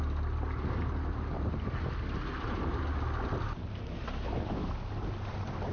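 A fishing boat under way at trolling speed: a steady low engine hum under wind buffeting the microphone and water rushing along the hull. The hiss eases somewhat about three and a half seconds in.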